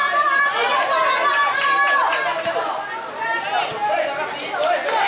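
Several voices shouting and calling out over one another without a break, as players and onlookers do during a football match.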